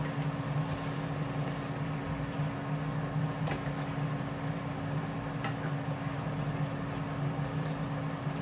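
Shrimp simmering in sauce in a steaming pan over a steady low hum, with light clicks of tongs and a spatula against the pan about three and a half and five and a half seconds in.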